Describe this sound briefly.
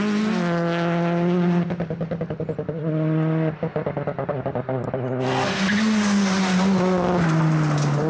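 Rally car engines at full throttle, the note climbing and dropping again and again through gear changes and lifts.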